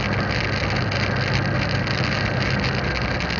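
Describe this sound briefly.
Motorbike engine running steadily while riding along a road, under a constant rush of wind and road noise.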